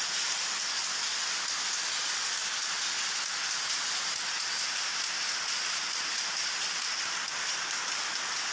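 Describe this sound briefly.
Dense, steady clatter of many powerlooms running together in a weaving shed, loud and unbroken.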